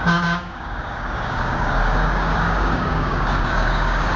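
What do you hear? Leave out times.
Freightliner semi-truck's diesel engine running.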